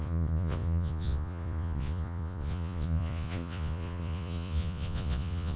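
Small wood fire crackling in a metal brazier under meat on skewers, scattered sharp clicks and snaps with a few denser ones near the end, over a steady low rumble.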